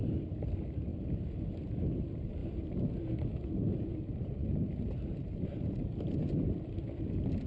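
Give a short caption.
Mountain bike rolling over a dirt forest track, heard as a steady low rumble of tyres and wind on the microphone.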